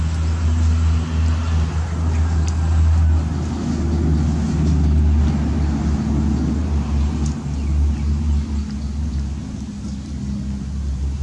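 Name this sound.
vehicle engine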